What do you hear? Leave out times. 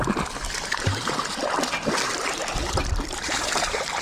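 Water splashing and trickling close by, with small knocks and rubbing from hands moving right next to the microphone.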